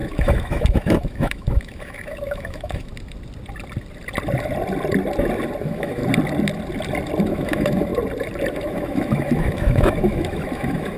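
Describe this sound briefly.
Sea water sloshing and gurgling, heard muffled through a camera held underwater.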